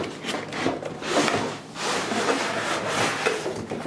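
Cardboard packaging scraping and rubbing as an inner cardboard tray is slid out of its box, in a few long rasping strokes.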